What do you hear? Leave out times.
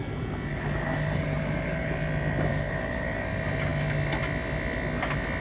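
Air-conditioner outdoor unit running with its compressor and condenser fan, a steady drone while it is charged with R-22 refrigerant.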